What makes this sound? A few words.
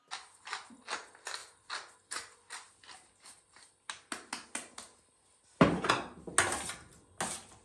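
spoon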